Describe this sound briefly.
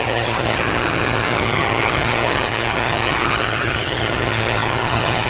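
Larue snowblower's diesel engine running steadily under load as its blower throws snow through the chute into a dump truck.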